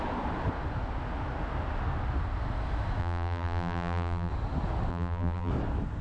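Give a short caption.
Wind rumbling over a bicycle-mounted camera's microphone while riding in road traffic, with the noise of cars' engines and tyres swelling and fading as vehicles pass.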